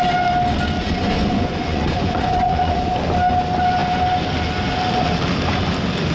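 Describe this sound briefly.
Cable-hauled tram on the Great Orme Tramway rolling past, with a steady low rumble of the running gear and the haul cable over its track pulleys.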